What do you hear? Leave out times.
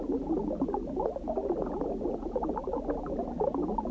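Underwater ambience: a steady, muffled bubbling and gurgling of water, made of many small dense pops with no high, bright sound.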